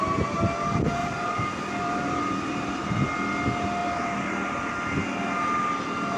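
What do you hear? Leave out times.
The 'ronfleur' auxiliary machine of an SNCF BB 22200 electric locomotive spinning up.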